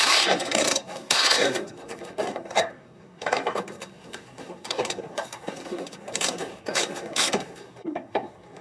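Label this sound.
ratchet wrench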